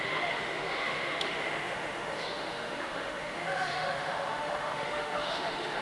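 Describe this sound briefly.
Background chatter of voices in an echoing indoor sports hall during a stoppage in play, with occasional short sharp knocks and a steady low electrical hum.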